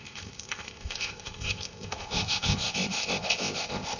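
Wet-sanding by hand: coarse sandpaper rubbed back and forth over a machined 6061 aluminum panel under water. The strokes are faint at first and become steady, regular rasping at about three a second roughly two seconds in.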